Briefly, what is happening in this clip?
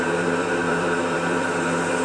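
Crankshaft grinding machine running with a steady mechanical hum while an engine crankshaft is mounted for regrinding.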